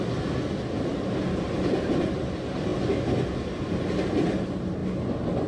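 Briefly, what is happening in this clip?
Inside a JR Kyushu 811 series electric train under way.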